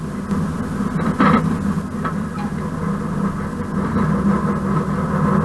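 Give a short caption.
ČKD class 742 diesel-electric shunting locomotive's engine running steadily at low revs.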